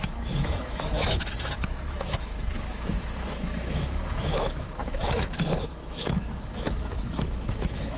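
A vehicle driving over a rough, rocky dirt road: a steady low engine and road rumble, with short knocks and rattles as it jolts over stones and ruts.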